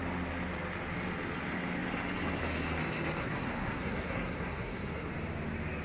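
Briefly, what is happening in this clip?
Army Black Hawk helicopter.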